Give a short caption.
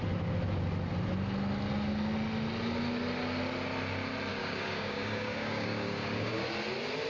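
A modified pickup pulling truck's engine idles.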